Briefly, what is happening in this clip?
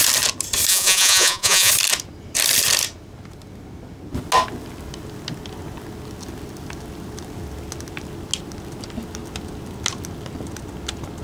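Brown parchment paper crinkling and rustling as it is crumpled and pressed into a square metal cake pan, a dense run of crackles.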